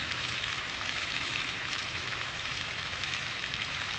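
Venison and fresh tomato sizzling steadily in a skillet over an open wood fire, with a few faint ticks through it.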